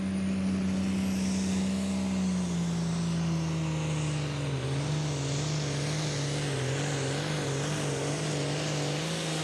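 Turbocharged diesel engine of a Super Farm pulling tractor running hard under the load of a pulling sled. Its pitch steps down a little about two and a half seconds in and then wavers, over a steady hiss.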